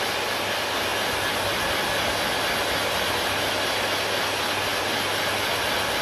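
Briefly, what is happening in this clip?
Hand-held hair dryer blowing steadily.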